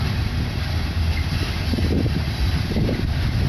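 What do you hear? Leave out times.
A freight train of flatcars heavily loaded with tanks and military vehicles rolling past close by. Its steel wheels give a steady, loud rumble on the rails, with scattered clicks.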